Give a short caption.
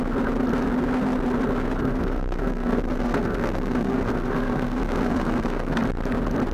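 ATV engine running loud and steady while riding a dirt trail.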